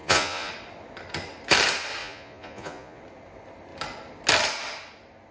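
Wrench on a mini bike's front axle castle nut giving sharp metallic clicks, three loud ones spread over a few seconds with fainter ones between, as the nut is snugged to line its slots up for the cotter pin.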